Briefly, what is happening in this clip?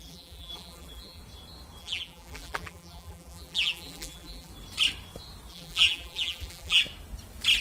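Small caged birds chirping.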